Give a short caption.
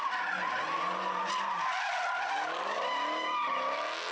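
Muscle cars drifting and doing donuts: the engine revs rise and fall over and over as the throttle is worked, under a continuous wavering squeal of spinning rear tyres.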